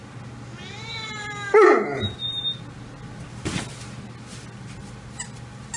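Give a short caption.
A cat meowing in two long drawn-out calls.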